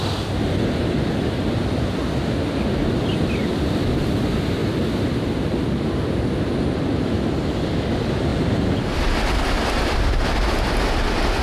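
Steady wash of sea surf with wind. About nine seconds in it becomes louder and closer: waves breaking on a pebble shore, with wind rumbling on the microphone.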